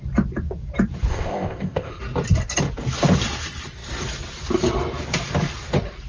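Engine oil glugging from a bottle into a funnel on the filler, mixed with irregular clicks and knocks of handling. Further on comes the rustle of a paper towel as hands wipe around the filler.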